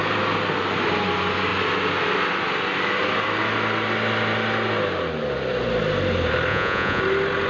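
Engine-like running sound of a Huina radio-controlled dump truck crawling through mud, steady, with the pitch dropping and rising again about four and a half to five and a half seconds in. The sound cuts out abruptly near the end.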